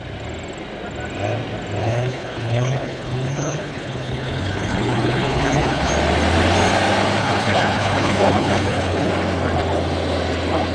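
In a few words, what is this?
4WD engine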